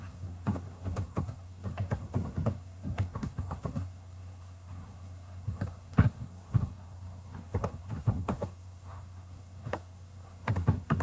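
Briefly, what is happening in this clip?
Computer keyboard keys tapped in short clusters of faint clicks with pauses between them, typing in numbers, over a steady low hum.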